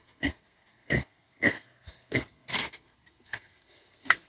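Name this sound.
pig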